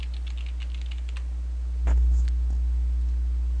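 Computer keyboard typing: a quick run of about ten keystrokes in the first second and a half, then a dull thump about two seconds in and a few more clicks. A steady low electrical hum runs underneath.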